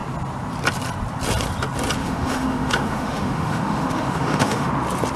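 Axial SCX10 radio-controlled rock crawler creeping over dry brush and dirt: a faint steady whine from its electric motor and gears, with scattered sharp crackles and snaps of twigs and debris under the tires.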